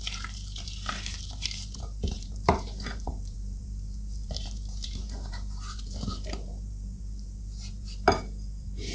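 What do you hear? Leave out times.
A wooden spoon stirring thick, sticky muffin batter in a glass bowl: faint, irregular scraping and squelching.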